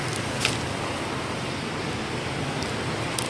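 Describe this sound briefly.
Newspaper pages crackling and rustling as they are handled and turned, with scattered sharp clicks over a steady background hum and noise.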